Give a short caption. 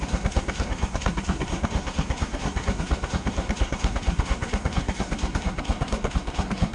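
Steam traction engine working on the belt: a fast, steady rhythm of exhaust beats with steam hissing.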